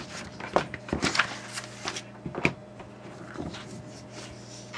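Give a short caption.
A sheet of paper rustling and sliding as it is laid flat on a desk, with a few light knocks of handling.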